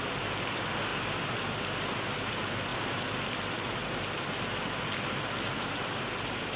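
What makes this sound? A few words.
rain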